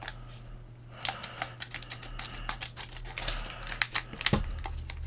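Trading card packaging being handled and opened by hand: a quick, irregular run of sharp clicks and crinkles, over a faint low hum.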